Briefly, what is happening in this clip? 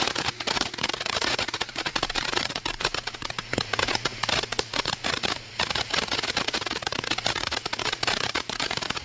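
Ground fountain firework spraying sparks.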